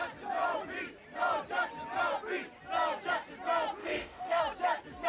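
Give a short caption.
A crowd of protesters chanting in unison.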